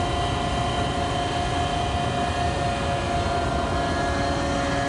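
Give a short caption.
Cargo ship's steering gear running: the electric motor and hydraulic pump of steering gear pump number two, which drive the steering rams on the rudder stock, give a loud steady machinery noise with many steady whining tones.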